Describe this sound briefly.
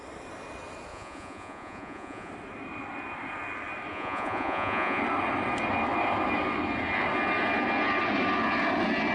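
Boeing 737-800's CFM56-7B turbofan engines at takeoff power as the airliner climbs out.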